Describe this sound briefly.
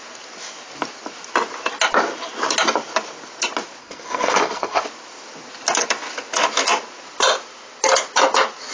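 Irregular metallic clicks and clinks of a ratcheting wrench and a combination wrench turning a homemade setting tool of bolt, nut and washers, setting a plus nut (cross nut) in van sheet metal.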